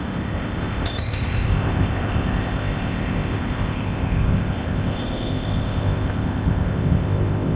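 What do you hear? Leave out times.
Steady urban road traffic: a continuous rumble of passing vehicles that swells and eases. It is broken a few times by short high-pitched tones.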